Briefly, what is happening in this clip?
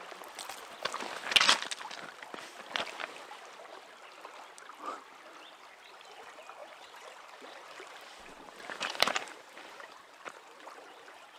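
Steady rush of flowing river water.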